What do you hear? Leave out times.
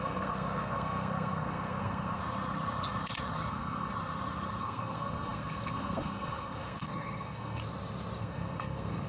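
A motorbike passes on the road.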